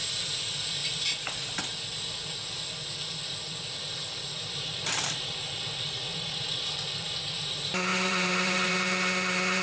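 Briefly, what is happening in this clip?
Electrical kitchen appliances running: a steady hiss with a few short clicks.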